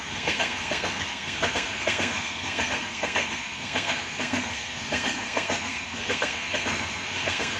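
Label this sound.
train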